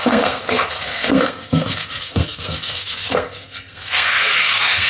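A toothbrush scrubbing an orange plastic soap dish in quick, irregular strokes. About three and a half seconds in, the scrubbing stops and a tap starts running in a steady hiss.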